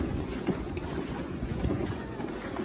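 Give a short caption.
Wind buffeting the microphone, a steady low rumble, with a few light knocks.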